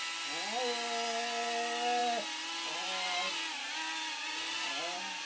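Small 2.5-inch FPV drone's brushless motors spinning up on the bench as it is armed for a test after a repair. The pitch rises about half a second in and holds steady for about a second and a half, then drops and comes back in a few shorter revs.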